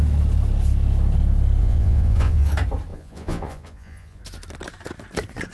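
BMW Compact race car's engine running low and steady, heard from inside the cabin, then switched off about three seconds in. After that come scattered clicks and knocks.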